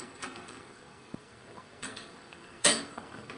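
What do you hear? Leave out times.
Scattered faint clicks and light rattles of a wire birdcage being handled on its hanging hook.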